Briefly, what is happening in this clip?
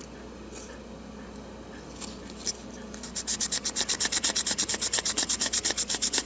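Sandpaper rubbed in rapid back-and-forth strokes over the filler-patched body of a small Matchbox garbage truck model. The strokes come in two long spells with a short break between them.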